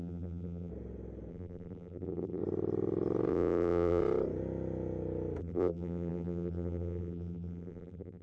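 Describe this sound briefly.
Triumph Thruxton RS 1200 cc parallel-twin through a Weslake aftermarket exhaust, heard from the rider's seat: the revs climb and fall through several gear changes.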